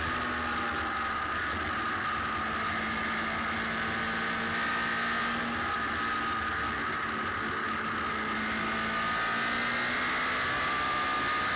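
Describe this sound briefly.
Suzuki Hayabusa inline-four motorcycle engine in a race car, running loud at high revs under way, heard onboard; the pitch holds fairly steady with small dips and rises.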